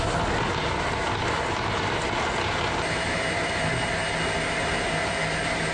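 Bosch Cookit kitchen machine running its universal knife at speed to chop and mix a stiff mass of dates, peanut butter, oats, cocoa and linseed. It is a loud, steady motor whir with chopping noise, starting a moment in.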